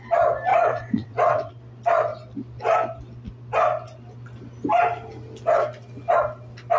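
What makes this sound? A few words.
dog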